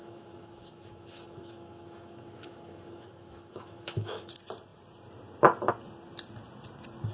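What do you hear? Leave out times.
Hands working a paper pattern and blue painter's tape on a wooden block: scattered rustles, rubs and taps, with a few sharper snaps.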